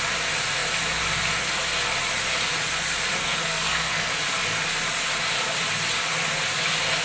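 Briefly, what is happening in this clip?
Bathroom tap running at full flow, a heavy stream of water splashing into a tiled tub filled to the brim: a steady rushing hiss.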